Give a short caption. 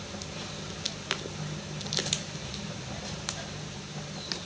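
Scattered light clicks and taps of fingers handling a cardboard earbud retail box, over a steady low hum.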